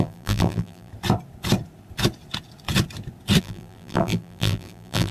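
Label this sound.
knife chopping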